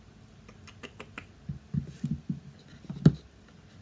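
Light clicks and taps from handling a hard-cased eyeshadow palette, then a few soft thuds and one louder knock a little after three seconds in.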